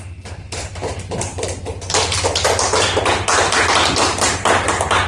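A few people clapping, with dense irregular claps that build after about a second and are loudest from about two seconds in.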